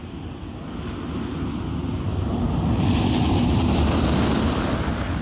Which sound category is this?
Sound effects > Vehicles